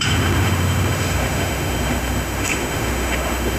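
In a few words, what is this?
spoon clink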